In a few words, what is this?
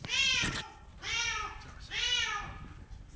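cat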